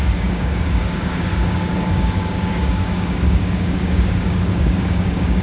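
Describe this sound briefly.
A boat's engine running steadily, a low drone with a constant hum, heard from on board.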